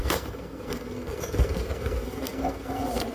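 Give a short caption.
Cardboard headphone retail box being handled and turned over.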